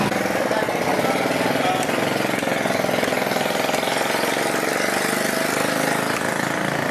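A small engine running steadily close by, giving a fast, even pulsing rattle.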